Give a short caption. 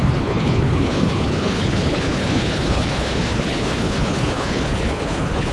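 Rushing river water.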